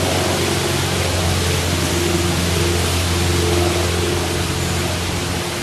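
Steady background hiss with a low hum underneath and no distinct events: the outdoor ambience of the recording.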